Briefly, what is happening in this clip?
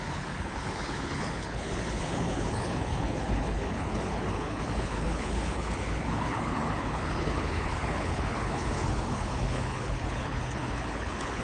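Road traffic passing on a city street: a steady rumble of cars and a coach going by, swelling several times as vehicles pass close.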